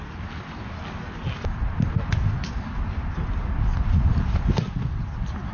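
A single sharp thud of a football struck by a placekicker's foot on a field goal attempt, about five seconds in. A steady low wind rumble on the microphone runs under it.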